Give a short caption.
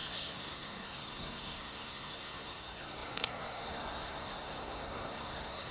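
Field crickets trilling steadily at a high pitch.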